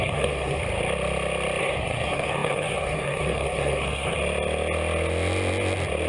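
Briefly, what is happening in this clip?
Dirt bike engine running hard under race riding, its note repeatedly rising and dropping as it revs and changes gear. Heard close up from a bike-mounted camera, with wind noise over it.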